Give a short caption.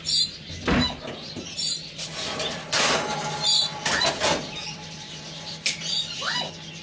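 Scattered kitchen knocks and clicks.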